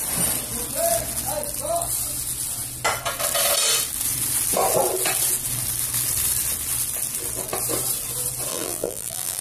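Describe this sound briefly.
Thin plastic food-handling gloves crinkling and rustling as hands place toppings on rice spread over banana leaves, with scattered soft taps and a steady faint hiss.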